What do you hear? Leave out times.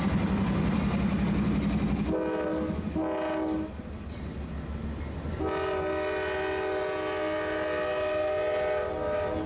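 CSX diesel freight locomotive's multi-chime air horn sounding six blasts of different lengths.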